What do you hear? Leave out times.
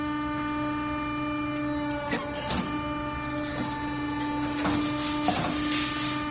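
A small briquetting press runs with a steady machine hum.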